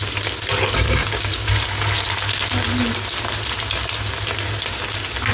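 Oil sizzling and crackling steadily as egg-coated triangles shallow-fry in a pan. A few sharper clicks and scrapes come from the metal slotted turner flipping them: one about half a second in and another near the end.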